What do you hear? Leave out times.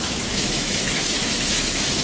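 Heavy rain falling steadily.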